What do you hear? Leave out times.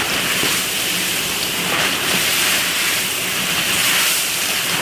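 Water at a rolling boil bubbling in a large iron wok.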